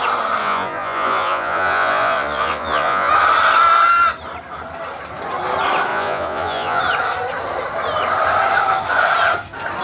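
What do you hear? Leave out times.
A large flock of caged laying hens clucking and calling, many voices overlapping without a break.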